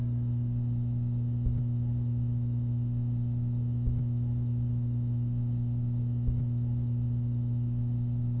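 Steady loud low hum, with a soft tick about every two and a half seconds.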